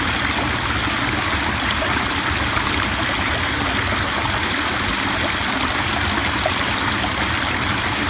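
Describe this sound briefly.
Small waterfall pouring into a shallow pool, a steady splashing rush of water.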